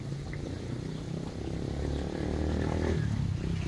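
Low rumble of a vehicle engine nearby, swelling toward the end, over the splashing of a tiered fountain.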